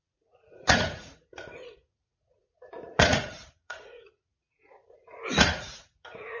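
A 125 kg loaded barbell touching down on brick paving at the bottom of each deadlift rep: a heavy thud about every two and a half seconds, four times. Between the later reps, the lifter's heavy breathing.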